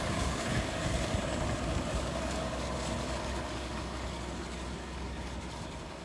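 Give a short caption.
John Deere tractor's diesel engine running as it pulls a belt merger whose pickup gathers dry hay.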